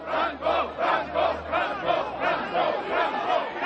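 A large crowd shouting a chant together, many voices in a regular beat of about two shouts a second.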